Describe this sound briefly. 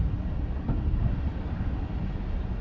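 Heritage railway train running along the track: a steady low rumble.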